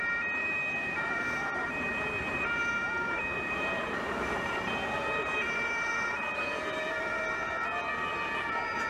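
Two-tone police sirens, several sounding at once, each switching between a high and a low note about every three quarters of a second, over a steady rushing noise.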